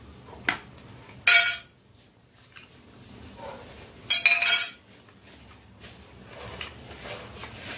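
A metal fork scraping and clinking against a glass baking dish: two short, loud scrapes with a brief ring, just under 1.5 seconds in and again about 4.1 seconds in, after a small tick. Soft chewing follows.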